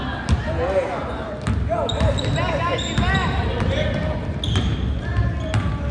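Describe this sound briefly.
A basketball being dribbled and bounced on a hardwood gym floor during play, a run of sharp, evenly spaced knocks that echo in the hall.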